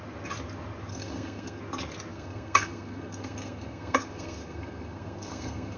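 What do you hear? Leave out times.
Metal spoon stirring marinated potato and vegetable pieces in a stainless steel bowl, a soft stirring of the thick marinade broken by sharp clinks of the spoon against the bowl, three of them loud.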